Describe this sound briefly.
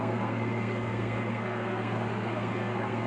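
Fire truck engine running steadily to drive its water pump, a constant low drone, with many people talking and calling over it.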